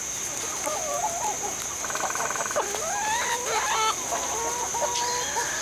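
Hens clucking: a run of short calls that rise and fall in pitch, starting about half a second in, with a single sharp tap near the middle.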